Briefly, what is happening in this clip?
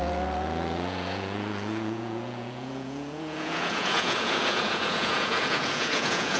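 Rally car engine revving hard as it accelerates out of a corner.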